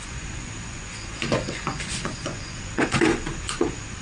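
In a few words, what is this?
ding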